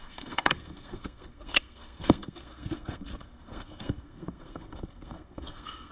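Scattered sharp metal clicks and knocks from locking pliers and multimeter test-lead clips being handled and clamped at a car battery's negative terminal. The loudest click comes a little over two seconds in.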